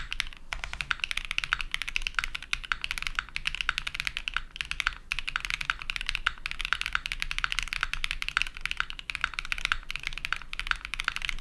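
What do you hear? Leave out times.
Fast, continuous typing on a TKD Cycle7 custom mechanical keyboard with linear long-pole switches, an aluminum plate and plate and case foam. It gives a soft, foamy bottom-out clack.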